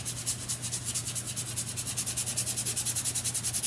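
Stencil brush scrubbed rapidly over the edges of a pumpkin-shaped sign, distressing them with chalk paste: faint, even scratchy strokes about ten a second.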